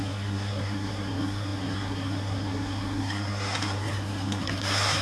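Electric potter's wheel humming steadily as it spins a wet clay cylinder. Short wet scraping and dabbing noises from hands, clay and water come in near the end.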